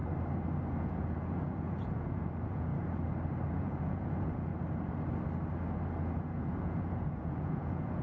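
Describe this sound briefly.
Steady cabin drone of a Boeing 737-900ER in cruise, its CFM56-7B engines and airflow blending into one deep rushing noise.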